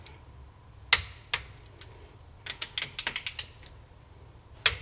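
Small metal clicks as the Mazak Integrex milling spindle's parts are handled by hand: two sharp single clicks, a quick run of about ten clicks in the middle, and two more clicks near the end.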